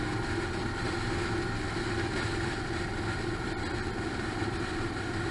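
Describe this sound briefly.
Motorcycle engine running at cruising speed, with wind and road noise over the microphone.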